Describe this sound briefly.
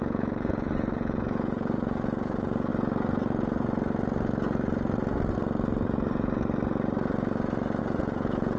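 Small petrol engine of a walk-behind motor hoe running steadily under load while its tines cultivate between sugar beet rows.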